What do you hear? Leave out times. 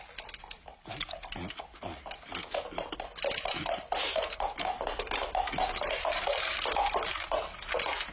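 Greedy, noisy eating.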